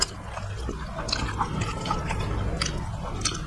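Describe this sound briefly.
Eating rice and curry by hand: wet, sticky squelches and clicks of fingers mixing rice with curry gravy, and mouth sounds of chewing, over a steady low hum.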